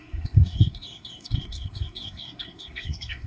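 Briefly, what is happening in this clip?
Small birds chirping and calling.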